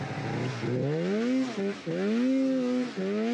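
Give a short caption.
Snowmobile engine running under load over soft snow, its pitch rising and falling over and over as the throttle is worked.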